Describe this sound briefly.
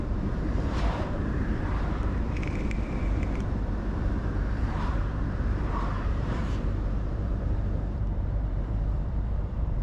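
Mercedes-Benz Actros L truck driving at speed: a steady low engine and road drone, with several short whooshes along the way.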